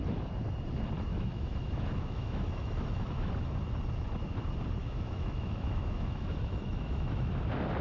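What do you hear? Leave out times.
Ute taxi driving along, heard from its open rear bed: steady engine and road noise with wind buffeting the microphone.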